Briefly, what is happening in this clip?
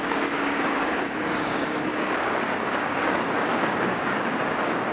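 Supermoto motorcycle riding on the road.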